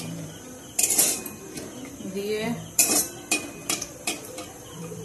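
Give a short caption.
Flat metal spatula clinking and scraping against a metal kadai as bay leaves and whole garam masala are stirred in hot oil for tempering.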